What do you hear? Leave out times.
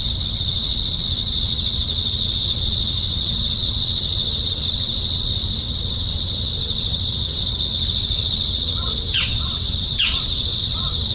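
Steady high-pitched drone of insects, with a bird calling over it.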